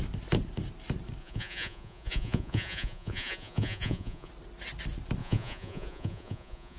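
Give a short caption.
Marker pen writing numbers on a board: short scratching strokes in quick clusters.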